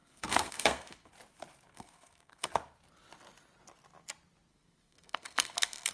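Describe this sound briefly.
Clear plastic blister tray and cardboard packaging of a Pokémon trading card box being handled and pulled apart: crackling and crinkling in several bursts with quiet gaps between.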